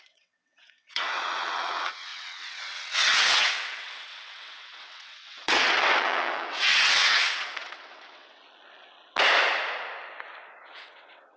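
Firework rockets launching and bursting: about five sudden, loud bangs a second or two apart, each trailing off in hiss and crackle.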